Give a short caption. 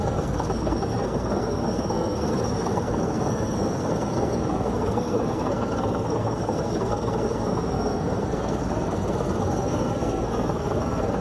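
Sikorsky S-64 Skycrane heavy-lift helicopter hovering low overhead while it draws water into its tank through a hanging snorkel. Loud, steady rotor and twin-turbine noise with a high, slightly wavering turbine whine.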